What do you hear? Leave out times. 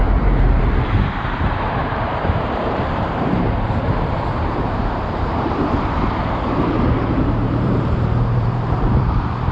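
Road traffic.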